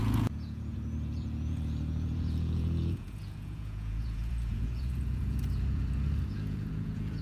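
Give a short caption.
An engine running steadily with a low hum.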